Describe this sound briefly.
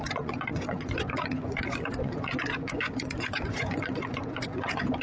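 Rain striking the microphone in quick, irregular taps, over the steady low hum of the Yuki Funrider 125 motorcycle's engine while riding.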